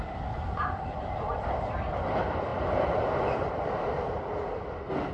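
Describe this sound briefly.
Sotetsu 20000 series electric train running at speed, heard from inside the cab: a steady rumble of wheels on rails with a motor hum.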